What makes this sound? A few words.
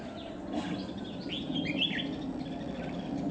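bulbul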